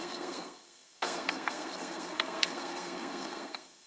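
Chalk writing on a blackboard, faint scratching strokes with a few sharp taps, in two stretches: a short one ending under a second in, then a longer one from about a second in until shortly before the end.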